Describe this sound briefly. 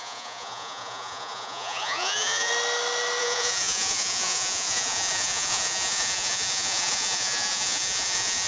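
Makita 40V XGT GSR02 10-1/4" brushless rear-handle circular saw spinning up with a rising whine that levels off.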